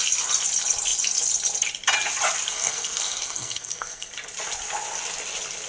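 Turmeric-rubbed hard-boiled eggs frying in hot refined vegetable oil in a kadai: a sudden hiss and steady crackling sizzle as they go into the oil, briefly dipping about one and a half seconds in.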